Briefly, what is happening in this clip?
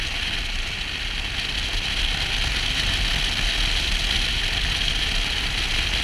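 Motorcycle riding at road speed.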